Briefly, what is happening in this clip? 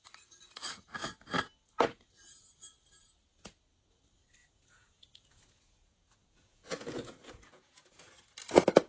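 Dry plastic sequins, sprinkles and confetti toppings shaken out and scattered onto slime, in several separate bursts of rattling and rustling with quiet gaps between.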